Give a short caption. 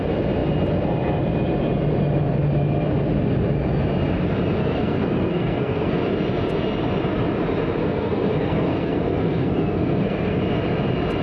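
Jet engines of a Boeing 767 freighter taxiing at low power: a steady rumble with thin high whining tones that come and go.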